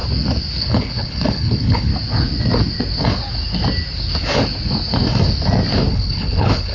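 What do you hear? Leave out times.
Labrador's paws scratching and scraping at dry, stony soil in quick, irregular strokes, faint, over a steady high drone of insects.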